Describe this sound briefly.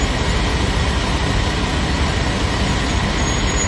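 Freight train rolling past: a steady rumble of rail cars on the track.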